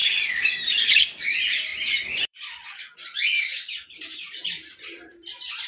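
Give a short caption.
Budgerigars chattering and warbling, a dense run of fast chirps and squawks.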